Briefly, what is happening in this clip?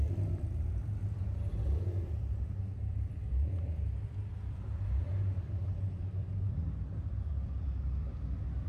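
Deep engine and exhaust rumble of cars and trucks rolling slowly past in a line.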